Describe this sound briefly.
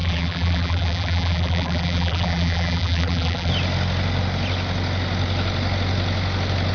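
Farm tractor's diesel engine running steadily under load as it grades soil with a front blade, growing gradually louder as it comes closer.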